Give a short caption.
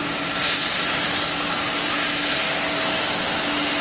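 Jet turbine noise from a Boeing 777 during pushback: a steady high whine over a constant low hum, unbroken throughout.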